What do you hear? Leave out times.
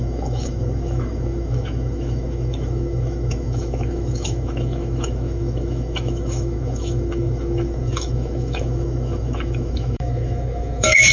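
A fork whisking eggs in a bowl.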